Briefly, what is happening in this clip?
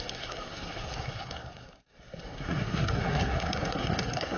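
Underwater ambience picked up by a dive camera in its housing: a steady watery hiss with scattered small clicks and crackles and slow swells of low rumble.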